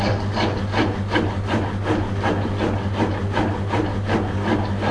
Sound effects > Objects / House appliances
Some clean up using iZotope RX11 and rendered in Reaper.